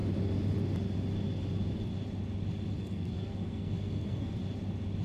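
Fendt Favorit 818's MAN six-cylinder turbocharged, intercooled diesel engine running steadily under load while the tractor pulls a four-furrow plough through the soil. It gradually gets quieter.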